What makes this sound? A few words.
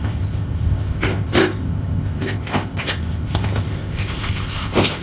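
metal tongs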